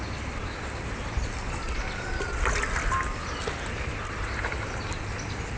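Steady low rumble with faint rustling and clicks of banana leaves being laid over a cooking pot. A few brief, faint chirps come about two and a half seconds in.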